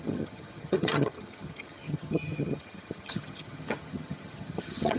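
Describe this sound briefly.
Kitchen knife chopping an onion on a wooden cutting board.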